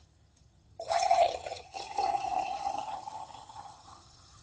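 Liquid pouring or running for about three seconds, starting about a second in and tapering off.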